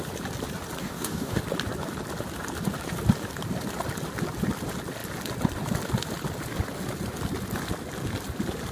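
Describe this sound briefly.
Geothermal mud pots bubbling and spattering: a dense, continuous crackle of small pops as gas bursts through the mud.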